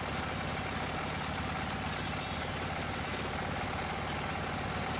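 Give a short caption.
Band sawmill running steadily while its blade saws through a log.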